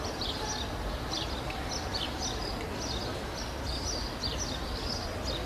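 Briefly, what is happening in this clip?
Small birds chirping steadily over a low, steady rumble.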